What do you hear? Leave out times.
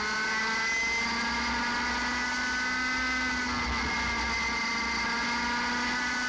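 A 60cc two-stroke kart engine, heard onboard at full throttle.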